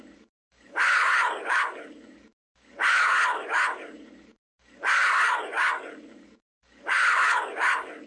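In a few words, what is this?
big cat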